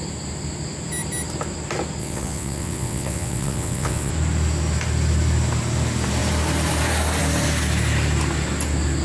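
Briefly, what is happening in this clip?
Handling noise as an induction cooktop is set up by hand.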